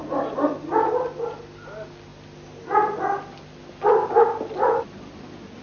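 A dog barking in short bursts: a run of barks at the start, two about two and a half seconds in, and three more a second later.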